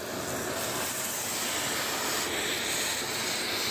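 Vacuum cleaner running steadily, its hose nozzle sucking debris out of a terrace floor drain; the hiss rises over the first second, then holds steady.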